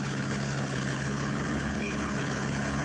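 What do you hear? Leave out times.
Diesel engines of a mini excavator and a dump truck running steadily while the excavator digs and loads soil.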